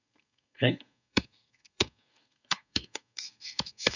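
Computer keyboard keystrokes as code is typed: a handful of sharp separate key clicks, irregularly spaced and closer together near the end.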